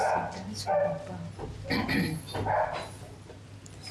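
A dog barking: four short barks spread across a few seconds.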